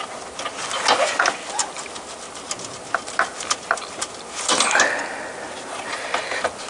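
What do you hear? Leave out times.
Scattered light clicks and taps from a pick and fingers working a plastic electrical connector loose.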